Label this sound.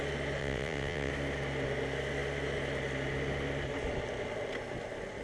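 motorcycle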